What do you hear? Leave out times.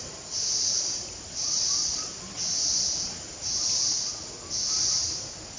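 Insect chorus.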